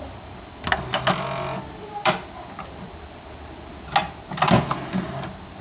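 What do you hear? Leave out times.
TEAC V-8030S cassette deck's cassette door being opened and pushed shut.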